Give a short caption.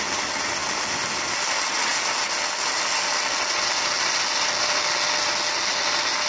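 Gasless flux-core MIG welding arc from a MultiPro MIG-MMA/TIG 160 inverter welder, running steadily without a break as one long bead of about 10 cm. The machine holds the arc on a 1300 W household electricity supply.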